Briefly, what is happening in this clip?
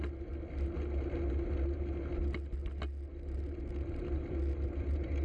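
Steady wind and road noise on a bike-mounted camera's microphone while cycling along a road.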